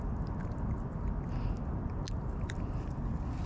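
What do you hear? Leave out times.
Steady wind rumble on the microphone with irregular small clicks and scrapes from handling a just-landed fish and fishing tackle.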